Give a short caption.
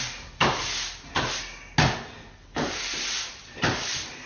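Push broom sweeping a bare concrete floor.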